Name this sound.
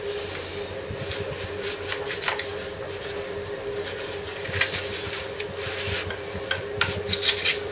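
hand tools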